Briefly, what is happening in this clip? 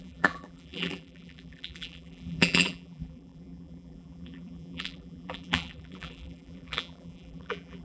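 Metal tools clicking and knocking against a steel floor jack while a rusted pad bolt is worked on, over a low hum.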